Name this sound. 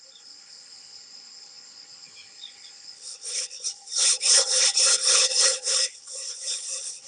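scrubbing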